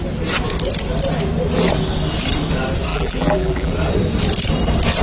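Knife cutting a piece of fresh ginger into chunks by hand: faint, irregular clicks and taps of the blade.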